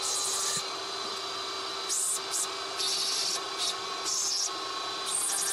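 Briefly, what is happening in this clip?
Opal ground wet on a spinning #170 sintered metal-bond diamond grinding wheel.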